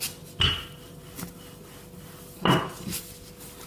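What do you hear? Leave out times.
Wooden rolling pin rolling out tart dough on a granite countertop.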